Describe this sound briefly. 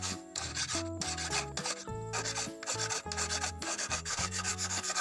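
A flat hand file rasping back and forth on a metal sewing-machine feed dog clamped in a bench vise, in repeated strokes with short gaps between them. The mechanic is filing the sides down level with the worn centre section.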